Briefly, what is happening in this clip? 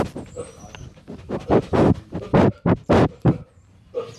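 Sheep bleating.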